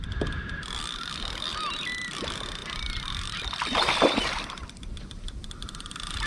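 A fishing reel ticking rapidly in two spells, at the start and again from about four and a half seconds in, while a hooked sea bass is played from a kayak, over wind and water lapping on the hull. A brief splash of water about four seconds in.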